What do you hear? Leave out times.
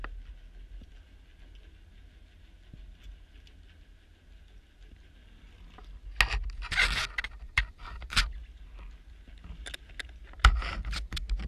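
Scuba diver's exhaled bubbles heard underwater, rushing and rumbling in three bursts.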